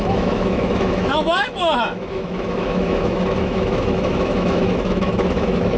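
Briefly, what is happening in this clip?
Drift car engine running loud inside the cabin.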